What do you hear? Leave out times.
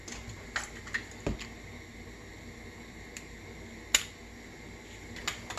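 Scattered clicks, taps and knocks of hand tools and small parts being handled on a workbench, over a steady background hum.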